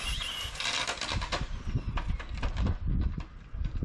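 Electric motor of a Team Associated DR10M drag car whining as the car accelerates on a half-throttle pass, its pitch rising. The whine dies away about a second in, and a run of short clicks and knocks follows as the car comes to a stop.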